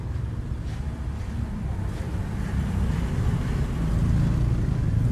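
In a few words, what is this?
traffic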